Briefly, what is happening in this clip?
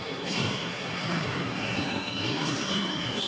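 Basketball sneakers squeaking on a wooden gym floor during play: many short high squeaks at shifting pitches, one after another, over the steady noise of a busy gym.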